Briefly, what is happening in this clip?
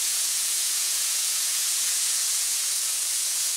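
N-gauge model trains running on a layout: a steady, loud, high rushing hiss of metal wheels on track, with a faint motor hum underneath.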